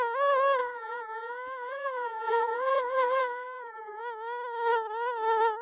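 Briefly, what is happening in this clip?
Mosquito buzzing in flight: a thin whining hum with a slightly wavering pitch that grows louder and softer several times.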